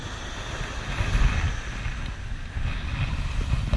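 Wind buffeting the microphone in uneven gusts, over a steady hiss of surf, with one sharp click near the end.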